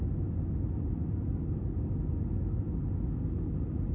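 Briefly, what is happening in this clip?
Steady cabin rumble of an Airbus A321-231 airliner: the drone of its IAE V2500 turbofans and the airflow, heard from inside the passenger cabin.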